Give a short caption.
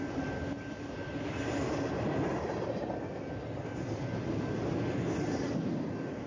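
Double-stack container well cars of a freight train rolling past.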